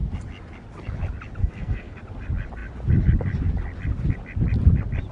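A duck calling in a quick run of short, repeated notes, about five a second, starting about one and a half seconds in, over a low rumble of wind on the microphone.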